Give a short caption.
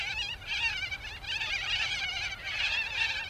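A flock of birds calling together: a continuous chatter of many overlapping, wavering high chirps.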